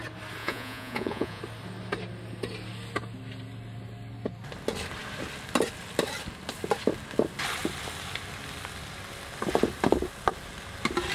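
Meat frying and sizzling in a steel wok, with a metal ladle clinking and scraping against the pan as it is stirred. The sizzle swells loudest near the end.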